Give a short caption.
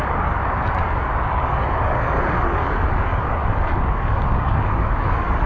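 Mountain bike ridden along a dirt forest trail, heard from a camera on the bike or rider: steady wind rush and rumbling tyre noise, with scattered sharp clicks and rattles.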